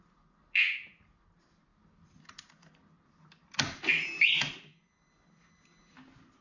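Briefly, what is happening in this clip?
Scattered clicks and knocks with two short high chirps.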